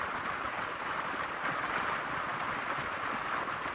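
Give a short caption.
Motorcycle riding along a paved road at steady speed: an even rush of wind and road noise with the engine underneath.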